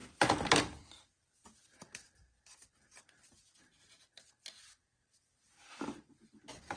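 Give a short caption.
Hard plastic engine cover of a Chevy Cobalt's Ecotec engine being handled and fitted back into place.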